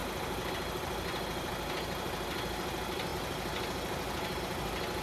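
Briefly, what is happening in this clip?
A few faint clicks and knocks.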